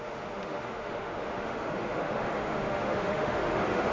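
Steady low rushing background noise with no speech, growing slowly louder through the pause.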